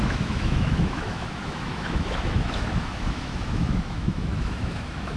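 Wind buffeting a handheld camera's microphone, an uneven low rumble, with a man's "Wow!" at the very start.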